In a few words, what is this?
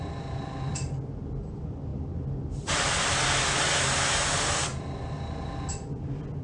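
airbrush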